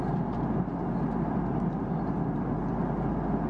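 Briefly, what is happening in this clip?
Steady cabin noise of an Airbus A330-300 in cruise, a constant rush of airflow and engines heard from an economy window seat.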